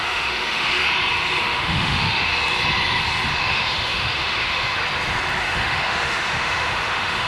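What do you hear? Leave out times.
Airbus A320-232's IAE V2500 turbofan engines running at low taxi thrust.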